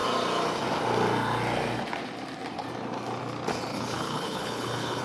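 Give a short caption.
Electric food processor running, shredding whole zucchini pushed down the feed tube onto the grating disc.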